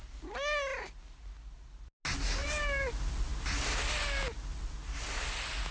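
Domestic cat meowing three times, each meow rising and then falling in pitch, the third fainter. A loud hiss runs under the later two meows.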